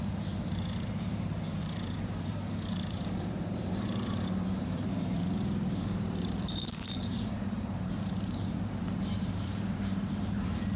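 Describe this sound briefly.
An orange-and-white kitten purring steadily while its ear is cleaned with a cotton swab.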